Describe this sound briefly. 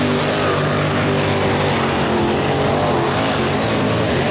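Mini pulling tractor's racing engine running flat out under full load as it drags the weight-transfer sled down the track: a loud, steady engine note whose pitch wavers slightly.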